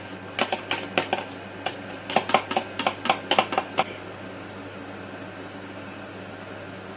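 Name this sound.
dishes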